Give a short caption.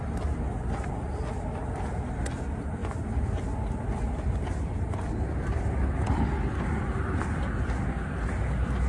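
Steady outdoor rumble of distant road traffic, with a few faint scattered ticks.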